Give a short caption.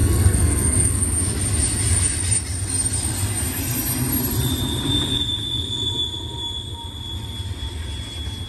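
BNSF double-stack intermodal train's well cars rolling past close by on curved track, a loud steady rumble of wheels on rail.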